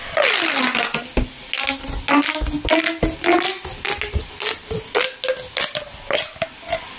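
Plastic pop tube fidget toy being stretched and squeezed, its ribbed sections snapping open and shut in a run of sharp clicks and pops, about three a second, with a longer crackling rush about half a second in.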